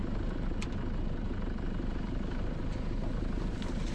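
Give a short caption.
Nissan Patrol Y61 engine running at low speed with a steady drone as the 4x4 crawls along a rutted dirt track.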